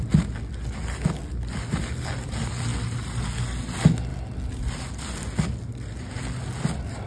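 Crumpled plastic bag crinkling as it is dabbed again and again against a canvas, making a string of irregular taps, the loudest about four seconds in.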